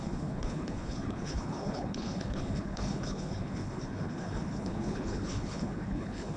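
Chalk writing on a blackboard: irregular taps and short scratches of the chalk over a steady low hum in the room.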